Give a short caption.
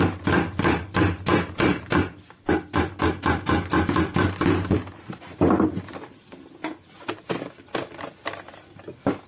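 Hammer tapping a nail to punch holes in clear plastic trays on a wooden bench.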